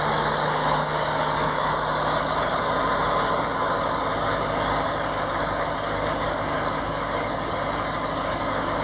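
Caterpillar 950 wheel loader's diesel engine idling steadily.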